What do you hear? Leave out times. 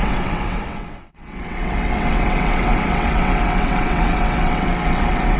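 Steady, loud machinery running.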